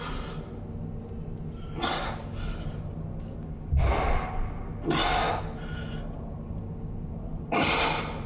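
A man breathing out hard in short bursts, about five times, straining as he holds flexed bodybuilding poses; the one about three and a half seconds in comes with a low thump.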